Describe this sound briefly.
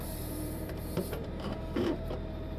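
Kioti DK6010 tractor's diesel engine running steadily while it powers the KB2485 backhoe, with a whine from the hydraulics that comes and goes as the arm moves. A few sharp knocks.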